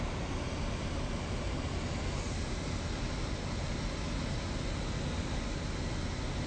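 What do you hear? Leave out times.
Single-engine ultralight aeroplane's propeller engine running steadily in cruising flight, heard from inside the cockpit as a loud, even drone.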